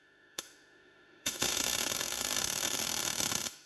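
Lincoln 140 MIG welder running 0.025 wire with 75/25 argon-CO2 gas, laying a tack weld on steel: a couple of short clicks, then the arc crackles steadily for about two seconds and cuts off.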